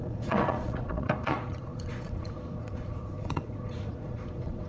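Close-up eating noises from someone eating noodles with a spoon and chopsticks at a ceramic bowl: a sharp click about half a second in, two smaller clicks about a second later, then a few faint ticks.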